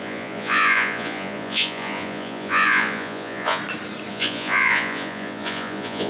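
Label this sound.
crow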